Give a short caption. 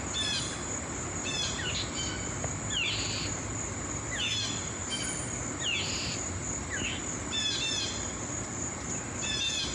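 Insects trilling steadily at a high pitch while birds give short, falling chirps again and again, over a faint low rumble.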